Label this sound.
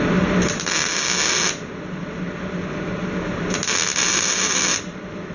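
MIG welder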